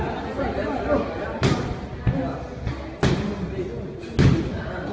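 Three sharp smacks of Muay Thai strikes landing on padded striking gear. The first comes about a second in and the others follow roughly a second or so apart, over low voices in the gym.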